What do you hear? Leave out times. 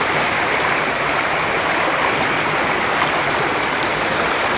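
Floodwater flowing steadily across flooded farmland: a constant, even rush of moving water.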